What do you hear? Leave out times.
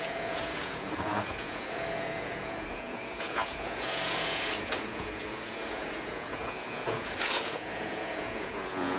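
Vacuum cleaner running steadily with a constant whine, picking up debris that clicks and rattles through it now and then.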